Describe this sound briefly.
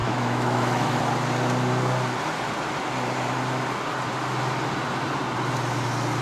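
The Honda City's 1.5-litre i-VTEC four-cylinder heard from inside the cabin, pulling steadily under tyre and road noise.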